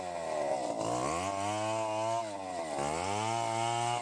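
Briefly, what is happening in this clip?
Two-stroke chainsaw running at high revs while cutting through a log. Its pitch sags as the chain loads up in the cut and climbs back again, several times over.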